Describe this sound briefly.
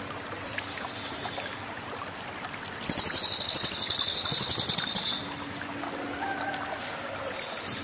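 Cililin Sumatra songbird singing.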